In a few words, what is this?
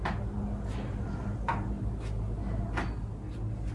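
exercise mat taps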